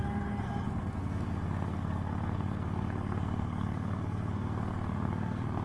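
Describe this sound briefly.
Harley-Davidson Iron 883's air-cooled V-twin running under way.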